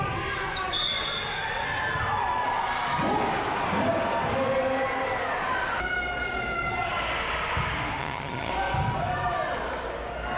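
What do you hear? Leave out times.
Volleyball rally in a gymnasium: a few sharp hits of the ball and sneakers squeaking on the hardwood floor, under the steady chatter and calls of players and spectators.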